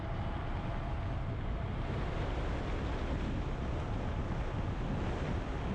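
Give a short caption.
Steady wind rush on a bicycle-mounted GoPro microphone while riding a mountain bike at speed along a paved road.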